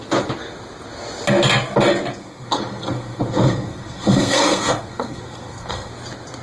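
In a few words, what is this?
knocks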